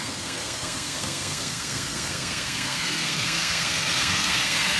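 N-gauge model trains running on a store layout: a steady whirring hiss of small motors and wheels on track, growing a little louder and brighter about three seconds in.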